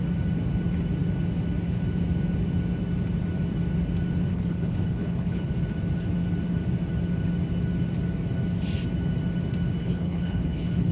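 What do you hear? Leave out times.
Steady cabin noise inside a Boeing 737-800 airliner: the rumble of its CFM56 turbofan engines and the airflow.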